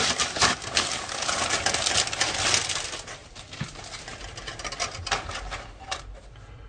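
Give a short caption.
A clear plastic bag crinkling and rustling as grey plastic model-kit sprues are slid out of it, with many light clicks of the plastic parts.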